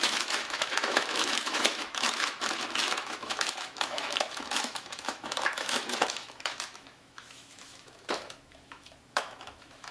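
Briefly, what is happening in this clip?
Metallic anti-static bag crinkling as it is handled.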